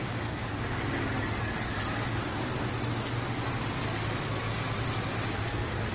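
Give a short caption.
Engine of the vehicle carrying the camera running steadily on the move, a low hum under steady wind and road noise.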